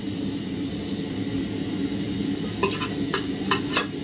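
A metal spoon knocking and scraping against an aluminium cooking pot as food is served out of it: about five sharp knocks in the second half, over a steady low hum.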